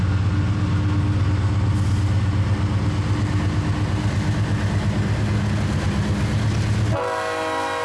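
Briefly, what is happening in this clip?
CSX freight train passing close by. Its diesel locomotive rumbles heavily as it comes up.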